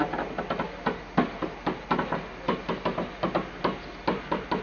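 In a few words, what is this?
train wheels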